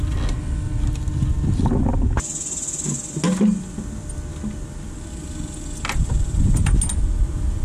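A few sharp clicks and clinks of hand tools and parts on metal as the intake plenum is worked loose on the engine, over a low rumble and a faint steady high buzz.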